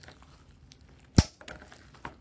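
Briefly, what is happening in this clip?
Hands kneading and squishing glossy slime mixed with foam beads and tinsel: sticky crackling and many sharp popping clicks.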